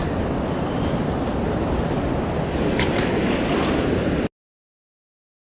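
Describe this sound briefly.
Steady rush of spillway water churning below, a low continuous roar.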